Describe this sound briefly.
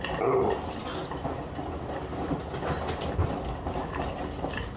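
Hotpoint WMD960 front-loading washing machine in its wash phase.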